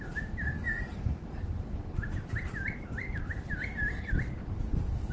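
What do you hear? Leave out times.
Bird chirping.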